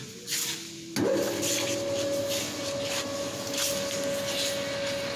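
High shear granulator's mixing motor switched on about a second in: a sudden start, its hum rising quickly in pitch to a steady whine as the blades in the stainless-steel bowl come up to speed.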